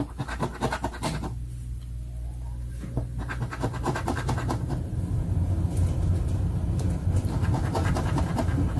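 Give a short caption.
A coin scratching the coating off a paper scratch-off lottery ticket, in repeated bursts of quick strokes with short pauses between them.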